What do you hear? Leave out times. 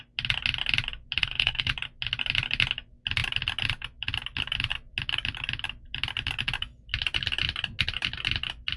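Typing on an NK87 EE mechanical keyboard with a polycarbonate plate, Kiiboom Taro Cream Milk switches and dye-sub PBT Cherry-profile 9009 keycaps.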